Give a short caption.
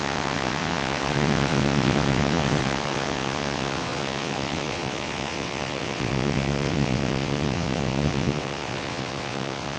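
Waterfall rushing steadily, a constant loud roar of falling water, with four deeper swells of noise swelling and fading over it.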